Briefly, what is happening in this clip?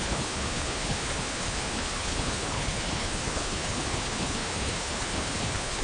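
Loud, steady static hiss, even across all pitches and unchanging throughout, with no voice over it.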